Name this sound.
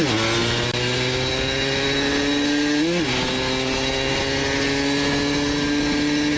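ATV engine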